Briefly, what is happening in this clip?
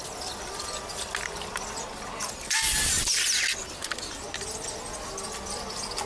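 Scattered light knocks and taps of wood and tools being handled.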